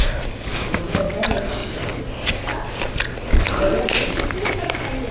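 Scattered, irregular plastic clicks and crackles as the cap of a plastic Coca-Cola bottle is twisted and the bottle is handled close to a clip-on microphone, with the sharpest click about four seconds in.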